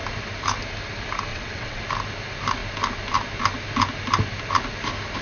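About a dozen faint, short clicks at an uneven pace, from a computer mouse's scroll wheel as code is scrolled down the screen.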